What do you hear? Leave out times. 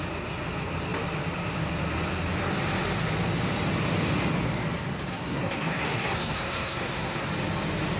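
MWM 4.12 TCE four-cylinder inline turbodiesel of an Agrale MA 8.5 bus chassis, running steadily.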